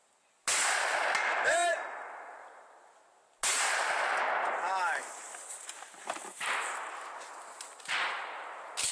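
Two shotgun shots about three seconds apart, each with a long echoing decay, followed by lighter metallic clacks and knocks.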